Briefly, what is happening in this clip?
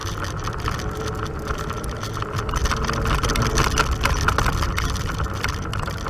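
Off-road vehicle engine running steadily as it drives a bumpy dirt trail, with many short clicks and knocks of rattling over the rough ground.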